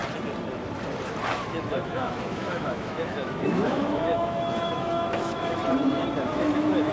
Soundscapes > Urban
Night muslim prayer by the Bosporus in Istanbul
04/08/25 - Istanbul, Bosporus Night muslim prayer recorded on the banks of Bosporus. Loud ship in the middle of recording. Chatting in the background Zoom H2N
boat, istanbul, muslim, night, prayer, water